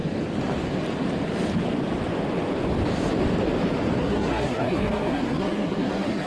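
Sea surf washing and churning against rock ledges, a steady rushing that swells a little about half a second in, with wind buffeting the microphone.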